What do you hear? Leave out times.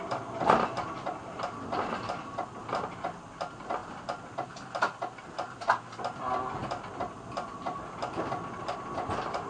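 Tram cab sounds as the tram rolls slowly over junction track and comes to a stop: scattered clicks and ticks.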